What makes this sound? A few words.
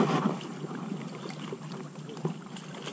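water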